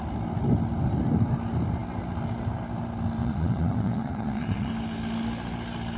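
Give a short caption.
Farm tractor's diesel engine running steadily under heavy load as it tows a threshing machine through shallow river water, with black exhaust smoke showing it working hard. A steady engine drone with no gear or throttle changes.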